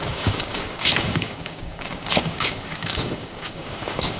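Scattered sharp clicks of poker chips being handled at the table, about half a dozen over a few seconds, a couple with a brief bright ring.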